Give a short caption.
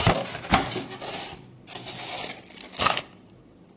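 Plastic packaging crinkling and rustling as it is handled.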